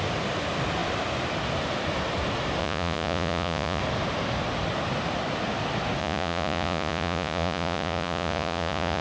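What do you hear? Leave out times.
Ocean surf breaking and washing onto a sandy beach, a steady rushing noise, with wind buffeting the microphone.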